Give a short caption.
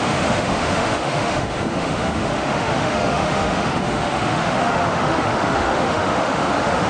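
Whitewater river rapids: fast water pouring over rocks with a loud, steady rush.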